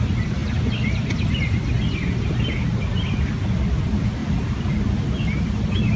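Low steady rumble of a 2002 Pontiac Trans Am WS6's 5.7-litre LS1 V8 idling at the exhaust, with birds chirping in short bursts for about two seconds early and again near the end.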